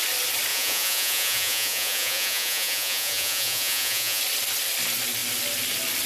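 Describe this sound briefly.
Floured fish pieces sizzling steadily in hot oil in a stainless steel frying pan as they are turned over with a wooden spoon and spatula.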